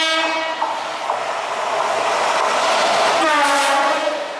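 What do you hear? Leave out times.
WAP-7 electric locomotive sounding its horn as it runs through a station at high speed: one long steady blast.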